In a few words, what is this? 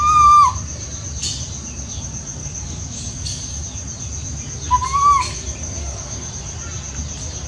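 monkey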